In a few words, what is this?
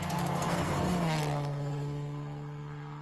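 rally car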